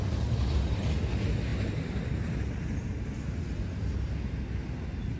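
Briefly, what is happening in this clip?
Cars of a long Norfolk Southern freight train rolling past: a steady low rumble of steel wheels on rail.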